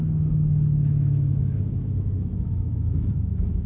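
Supercharged 6.2-litre LT4 V8 of a 2020 Chevrolet Camaro ZL1 1LE, heard from inside the closed cabin while driving at low speed. It makes a steady low drone that sinks slightly in pitch, over road rumble.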